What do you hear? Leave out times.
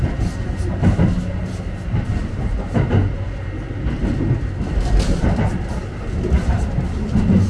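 Running noise heard inside the Sunrise Izumo sleeper train (a 285 series electric multiple unit) while it is under way: a steady low rumble with frequent clicks and knocks from the rails and the car body.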